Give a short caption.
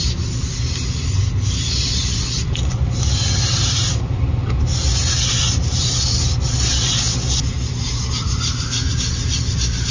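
Foam pad rubbing neatsfoot oil onto a strip of vachetta leather.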